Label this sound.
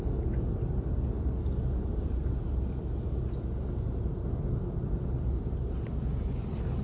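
car wash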